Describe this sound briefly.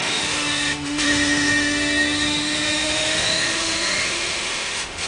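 Porsche race car's engine heard from inside the cabin at racing speed, revs dipping and climbing through corners.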